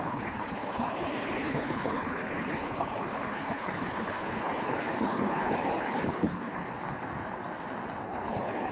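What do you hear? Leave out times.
Street traffic noise from cars on a road, steady throughout.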